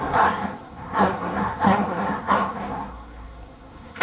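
A neighbour's saw cutting in a run of uneven strokes, about two or three a second, over a low hum. It dies away about three seconds in.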